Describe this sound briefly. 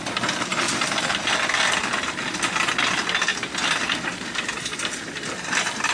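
Plastic shopping cart rolling over a hard store floor, its wheels and basket rattling with a continuous run of small irregular clicks.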